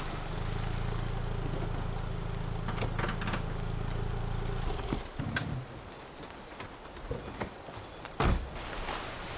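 Mini convertible's four-cylinder engine idling steadily, then switched off about five seconds in. A few light clicks follow, then a single loud slam from the car's bodywork about eight and a half seconds in.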